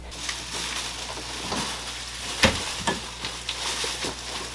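Plastic shopping bag crinkling and rustling as it is carried in, with a couple of soft thumps, the louder one a little past halfway.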